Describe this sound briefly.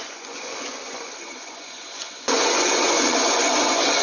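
Benchtop drill press running.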